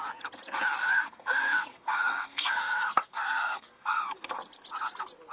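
A green-cheeked conure pair calling while mating: a rhythmic run of short, nasal repeated calls, about two a second, growing weaker near the end.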